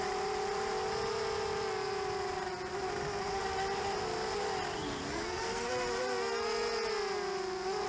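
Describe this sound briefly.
FPV racing quadcopter's brushless motors whining close up at a steady high pitch, swinging up and down a few times as the throttle changes in flight.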